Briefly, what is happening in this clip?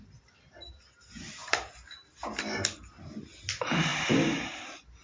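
Cattle breathing and snorting in loud breathy puffs.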